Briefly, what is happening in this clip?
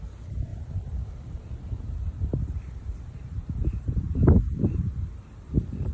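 Wind buffeting the microphone: an uneven low rumble with frequent gusts.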